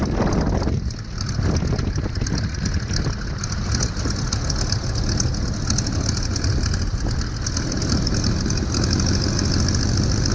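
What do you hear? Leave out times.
Boeing Stearman biplane's radial engine running steadily at low power, a constant deep drone close to the microphone.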